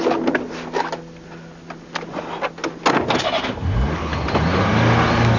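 Car sounds: a run of clicks and knocks over a steady hum. About three and a half seconds in, a car engine comes up, its pitch rising and then wavering up and down.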